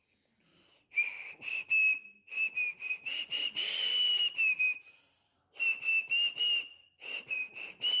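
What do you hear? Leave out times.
A person whistling through fingers held at the lips, imitating the call of the blekok bird.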